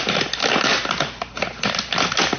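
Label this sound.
plastic bag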